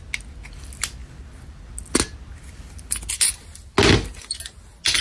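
Scattered small clicks and knocks of mini locking pliers and a plastic soldering-iron housing being handled, with a louder knock about four seconds in and a short scrape near the end.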